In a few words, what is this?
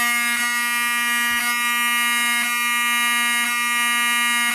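fire alarm horn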